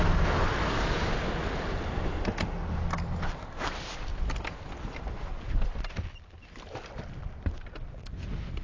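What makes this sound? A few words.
outboard motor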